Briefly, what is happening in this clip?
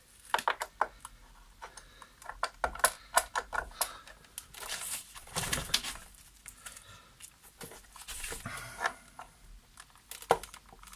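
Hand work on the plastic base of a Nespresso CitiZ coffee machine: irregular clicks, taps and scraping of plastic parts and a small metal tool.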